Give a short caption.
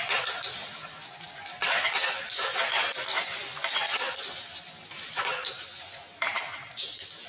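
Glass marbles spinning down wooden spiral funnels and rolling along segmented plastic tracks, clicking and clinking against one another as they bunch up at the track ends.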